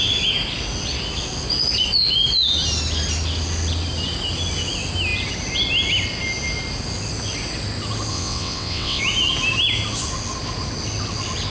種瓜路, 桃米里, Puli Township - Birds sound
Birds called, Birds singing
Zoom H2n MS+XY
6 May 2016, 06:55